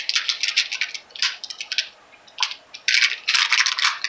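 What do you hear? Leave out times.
Hard plastic stamping supplies being handled on a tabletop.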